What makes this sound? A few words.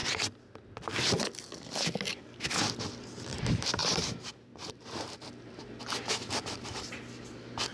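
rustling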